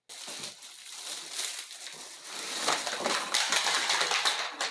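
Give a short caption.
Clear plastic wrapping crinkling and rustling, with cardboard scraping, as plastic-wrapped high-chair parts are pulled out of a cardboard box.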